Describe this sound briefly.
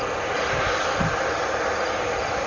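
Tractor pulling a grain cart through a harvest field, its engine a steady, even drone under a constant hiss.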